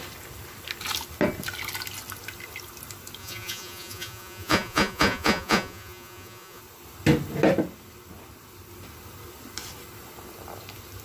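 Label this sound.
rice pouring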